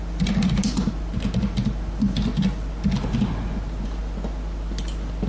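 Computer keyboard being typed on: a faint, quick run of key presses that thins out after about three and a half seconds, with a few more clicks near the end.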